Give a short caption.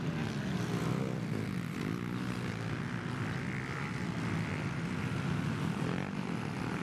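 Several small four-stroke pit bike engines racing on a dirt track, their pitch rising and falling as the riders rev through the corners and jumps.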